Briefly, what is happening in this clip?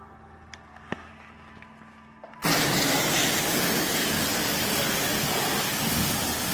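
High-pressure washer wand blasting hot water and detergent against a semi tractor's cab side and steps.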